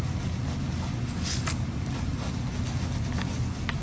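Ballpoint pen writing on paper, a few faint short strokes, over a steady low hum.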